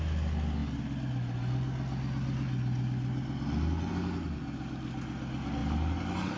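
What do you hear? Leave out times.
Toyota Land Cruiser 200 series twin-turbo V8 diesel working under load, its revs rising and falling several times as it crawls up a rock step.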